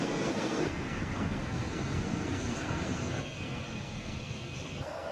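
New York City subway train in the station, a loud steady noise of the train running. About three and a half seconds in it cuts abruptly to quieter background noise with a faint steady high tone, then changes again shortly before the end.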